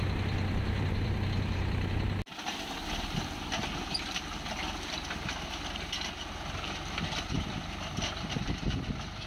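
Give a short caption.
Swaraj 855 FE tractor's diesel engine running steadily under load as it pulls a seed drill through soil.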